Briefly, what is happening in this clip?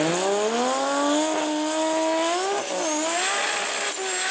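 Drag racing car doing a burnout.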